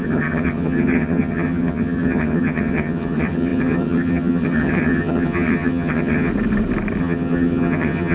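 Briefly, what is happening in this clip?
Steady rushing noise of a bicycle being ridden along a path: wind on the microphone and tyre noise, unbroken throughout.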